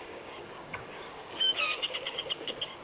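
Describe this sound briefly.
Wild birds calling.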